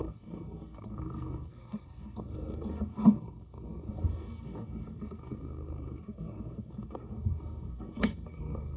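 Domestic cat purring while being stroked, a low continuous rumble rising and falling with each breath. Two sharp taps cut in, about three and eight seconds in, the first the loudest sound.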